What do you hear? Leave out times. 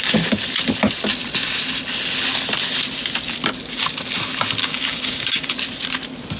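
Clear plastic packing being crinkled and handled by hand as a small item is wrapped, with scattered light taps and knocks on a countertop.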